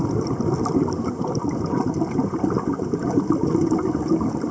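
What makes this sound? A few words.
air bubbles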